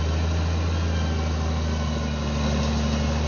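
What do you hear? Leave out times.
Caterpillar D6D bulldozer's diesel engine running steadily under load as the blade pushes earth, with a faint high whine above it. The engine note shifts a few times.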